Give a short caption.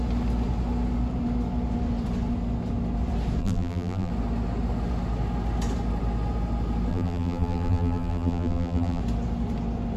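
Scania N230UD OmniCity double-decker bus's five-cylinder diesel engine running steadily under way, heard inside the passenger cabin as a constant low drone with a fainter whine that drifts slowly in pitch.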